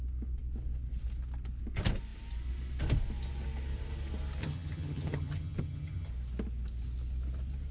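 Lexus GX470's V8 running steadily at crawling speed in low range on a rough dirt trail, heard from inside the cab. Scattered sharp knocks from the truck run through it, the two loudest about two and three seconds in, with a faint whine from about two and a half to four and a half seconds in.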